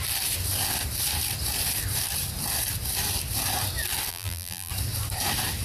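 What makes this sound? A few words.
straw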